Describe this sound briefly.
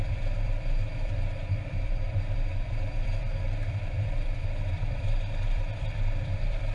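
Air Tractor 402B's turboprop engine running steadily while the aircraft stands still, heard from inside the cockpit: a steady turbine whine over a low rumble.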